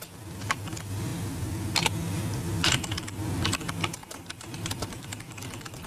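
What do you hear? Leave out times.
A few faint, scattered computer-keyboard keystrokes, typing a short message, against near silence.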